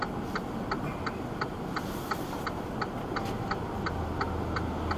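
Hazard flashers clicking evenly in a stopped semi truck's cab, about three ticks a second, over the low hum of the idling engine.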